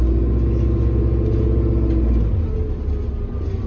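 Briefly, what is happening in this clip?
Alexander Dennis Enviro 400MMC double-decker bus engine and drivetrain heard from inside the passenger saloon while driving.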